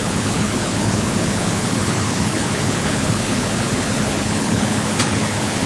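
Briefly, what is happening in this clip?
Steady, loud hiss of steam escaping from a Nilgiri Mountain Railway steam locomotive standing at the coaches.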